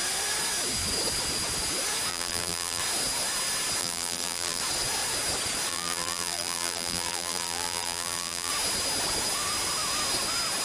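Flex-shaft rotary tool spinning a tiny 1/8-inch diamond flame burr as it grinds into soft pine: a steady high-pitched whine over the hiss of the burr cutting.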